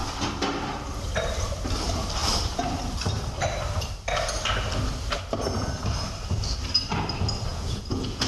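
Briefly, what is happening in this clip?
Wine being tasted close to the microphone: slurped and swished in the mouth with a gurgling sound, among scattered knocks and clinks.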